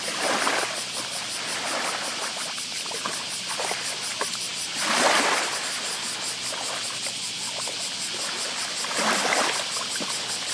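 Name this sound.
water splashing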